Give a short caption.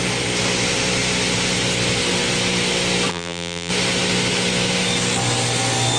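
Table saw running with a steady motor hum.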